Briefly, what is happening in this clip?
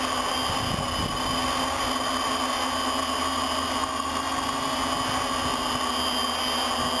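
Multirotor drone's electric motors and propellers whining steadily in flight, several fixed pitches layered together.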